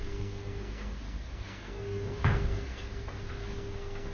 Quiet atmosphere of an old House, avenue Galliéni, Saint-Girons, France - Quiet atmosphere in a bathroom in an old house
Atmosphere in a bathroom of an old house, in 6 avenue Galliéni, St Girons, France. Clocks, neon, cars and doors...